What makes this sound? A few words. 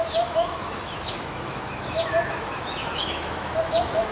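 hoopoe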